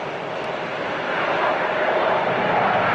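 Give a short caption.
Jet engine noise of a Bombardier CRJ regional jet rolling out on the runway just after touchdown.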